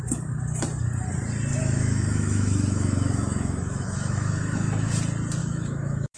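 A motor runs steadily with a low hum, and a few faint clicks sound over it. The sound breaks off abruptly near the end.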